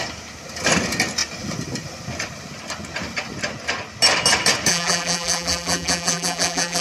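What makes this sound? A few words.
hydraulic breaker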